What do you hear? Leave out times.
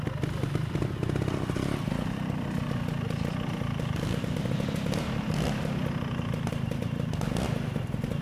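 Trial motorcycle engines running at low revs and rising and falling with the throttle as the bikes climb and drop over rocks and roots, with scattered knocks and clatter from the bikes on the ground.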